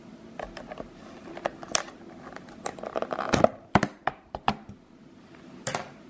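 Clear lid being worked loose and lifted off a glass bowl: a string of crackly clicks and snaps, thickest and loudest from about two and a half seconds in, with one more snap about five and a half seconds in.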